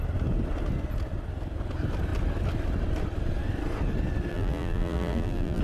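Motorcycle engine running at low speed on a rough dirt track, with a few knocks and rattles from the bike going over bumps.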